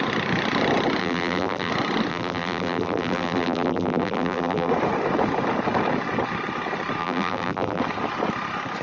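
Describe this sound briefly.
A vehicle's engine running steadily while driving along a dirt track, with rumbling road noise and occasional knocks.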